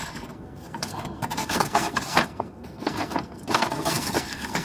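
Paper takeout bag rustling and a molded fibre food tray being handled and pulled out, with irregular scrapes and light knocks.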